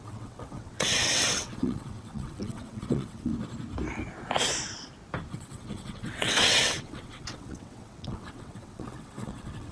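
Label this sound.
pencil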